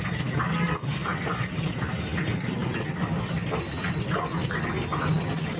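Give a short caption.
Momos deep-frying in hot oil in a wire fryer basket: a steady sizzle and bubble with scattered crackles, over a constant low hum.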